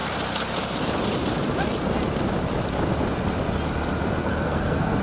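Steady rumbling, rattling noise of a vehicle on the move.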